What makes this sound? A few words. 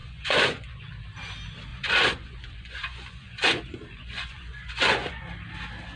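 shovel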